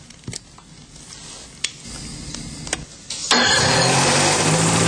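Engine of a Sky Cycle roadable gyroplane being started. A few sharp clicks and a quieter whir come first, then about three and a half seconds in the engine catches and runs loud and steady.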